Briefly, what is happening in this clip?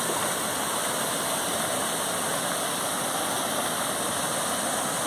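Steady, unbroken rush of a small waterfall pouring into a rock pool.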